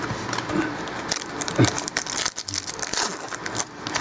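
Shiny wrapper of a football trading-card pack being torn open and crinkled by hand: a run of irregular crackles and rustles.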